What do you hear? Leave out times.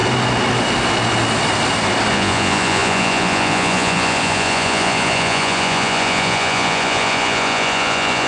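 Electric locomotive-hauled passenger train, a PKP EP09, moving slowly along the platform: steady rumble and hiss with a constant high whine.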